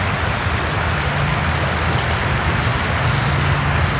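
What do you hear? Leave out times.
Steady rush of a small creek's flowing water.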